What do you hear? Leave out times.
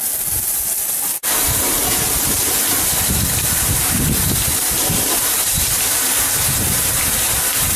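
Water spraying from a garden-hose-fed PVC underbody wash wand, a steady hiss of spray onto the vehicle and wet pavement.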